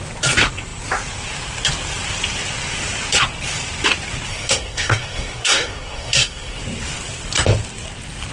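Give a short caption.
Food sizzling faintly in a pan, with irregular sharp clicks and knocks of a utensil stirring and tapping against it.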